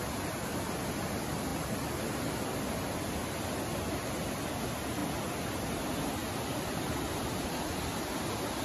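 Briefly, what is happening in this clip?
Floodwater rushing down a swollen mountain creek: a loud, steady torrent of whitewater with no change in strength.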